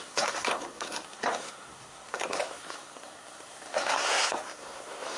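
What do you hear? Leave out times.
A sheet of paper rustling and crackling in irregular bursts as it is handled and set in place.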